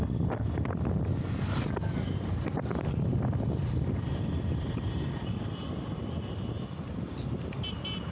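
Motorcycle riding along a road: steady engine drone mixed with wind rushing over the microphone. A vehicle horn gives a few short toots near the end.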